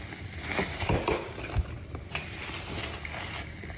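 Clear plastic packaging rustling and crinkling as it is handled, with two sharp knocks close together about a second in.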